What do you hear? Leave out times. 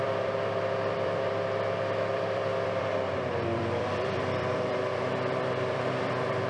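Hitachi-based Kiesel KMC520 high-reach demolition excavator running, its diesel engine and hydraulics giving a steady whine as the long boom is lowered.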